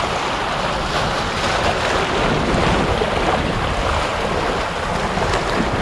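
Small waves washing and splashing over shoreline rocks, with wind buffeting the microphone.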